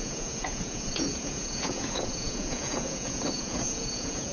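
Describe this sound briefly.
Crickets chirring steadily at a high pitch, with faint irregular ticks underneath.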